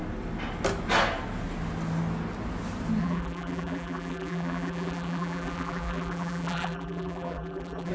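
Room tone with a steady low hum, broken by a click and a short rustle about half a second in and another short rustle near the end.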